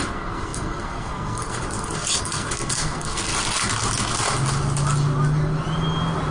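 Foil trading-card pack being torn open and crinkled by hand: a series of sharp crackles and rips that stops about four seconds in.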